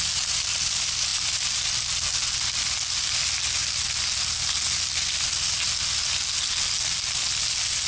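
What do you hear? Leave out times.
Floured rainbow trout fillets frying in hot oil in a pan.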